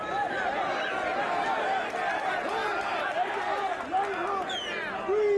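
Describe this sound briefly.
Crowd of fight spectators shouting and yelling over one another, a steady din of many overlapping voices.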